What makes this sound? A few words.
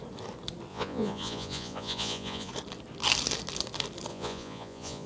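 chewing food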